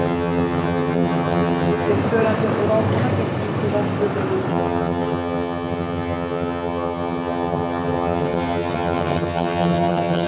Bruxelles, Belgium - Quiet street
Into a very quiet area, a person having problems and loudly phoning in the street, wind in the trees, distant sound of sirens.